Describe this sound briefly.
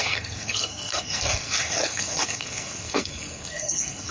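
Scattered clicks and brief rustles of a handheld phone being handled and moved about, with a few faint high chirps in the background.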